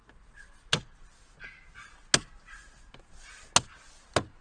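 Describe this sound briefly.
Tesla Model Y's plastic cowl air-intake cover being pressed down by a gloved palm as it is pushed home onto its fastenings. About six sharp clicks and knocks come at uneven intervals, with soft rubbing of the glove on the plastic between them.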